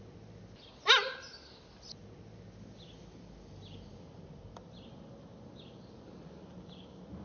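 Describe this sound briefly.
A small bird chirps over and over in the background.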